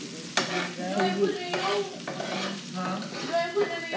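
Metal spatula scraping and stirring shaved steak on an electric griddle, several separate scrapes over the meat sizzling as it fries.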